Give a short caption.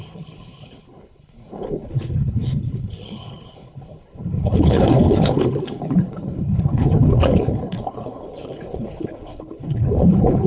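A diver breathing underwater through a regulator.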